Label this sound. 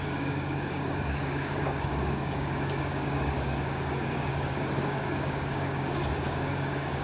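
excavator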